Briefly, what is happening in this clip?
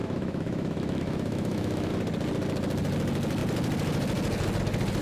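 Antique motorcycle's unmuffled engine running as it rides by, its open exhaust a loud, rapid popping that slowly grows louder as it passes close.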